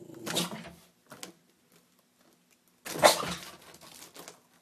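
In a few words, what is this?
balloon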